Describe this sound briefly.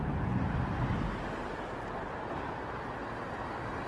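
Road traffic.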